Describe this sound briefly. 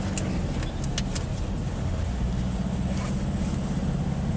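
Engine and road noise inside the cabin of a moving passenger vehicle, the engine's pitch rising and falling as it drives.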